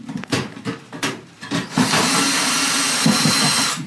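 Makita 18V cordless drill driver running at speed for about two seconds, from about one and a half seconds in, unscrewing a fixing from a microwave's back panel. Light knocks and clicks come before it.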